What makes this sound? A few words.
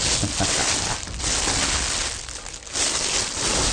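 plastic wrap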